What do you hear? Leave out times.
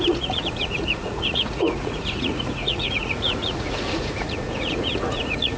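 Muscovy ducklings peeping.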